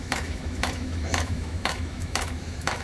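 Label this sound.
water drip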